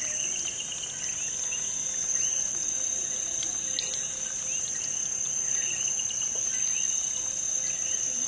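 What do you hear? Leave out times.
Insect-like chirping, many short high chirps repeating rapidly over a steady high-pitched whine.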